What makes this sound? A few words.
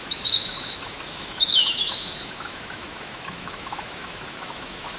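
forest ambience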